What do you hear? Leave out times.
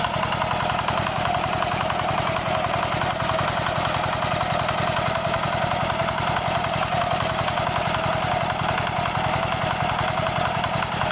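Walking tractor's single-cylinder diesel engine running steadily with a fast, even chugging beat, working under load while it pulls a mouldboard plough through the soil.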